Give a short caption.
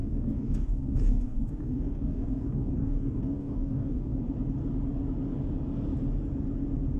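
Steady low rumble of a car's engine and tyres on the road, heard from inside the cabin while driving.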